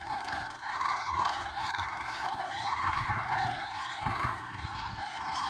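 A large flock of common cranes calling together, a dense chorus of many overlapping trumpeting calls, as birds take off from the field after being disturbed.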